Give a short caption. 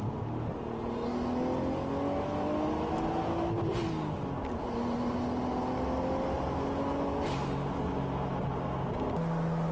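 Nissan Skyline R33's straight-six engine heard from inside the cabin while driving.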